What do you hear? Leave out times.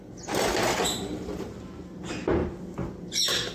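A metal serving spoon scooping and scraping through cooked biryani rice in a metal pot: about six separate scrapes and knocks, some with a high squeak.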